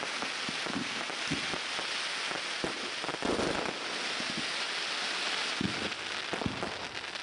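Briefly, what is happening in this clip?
Fireworks display: a dense, continuous run of rapid sharp pops from crackling effects.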